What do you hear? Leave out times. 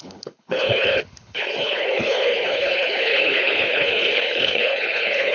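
Radio receiver hissing static through its small speaker, with no station coming through.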